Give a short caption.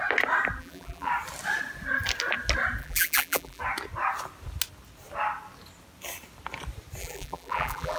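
Pug puppy making short whimpers and small yips.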